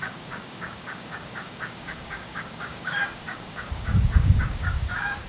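Chicken calling: a steady quick series of short, high calls, about five a second, with a few louder calls over them. A low rumble of wind on the microphone comes in a little past three and a half seconds in.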